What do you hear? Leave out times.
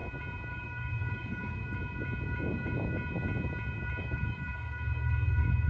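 Railroad crossing bell ringing steadily. Under it.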